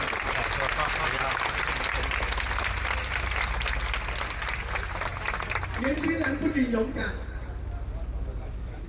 Ketagalan Blvd., Taipei City - In the back of the stage
In the back of the stage, Walking through the site in protest, People cheering, Nearby streets are packed with all the people participating in the protest, The number of people participating in protests over Half a million
Binaural recordings, Sony PCM D100 + Soundman OKM II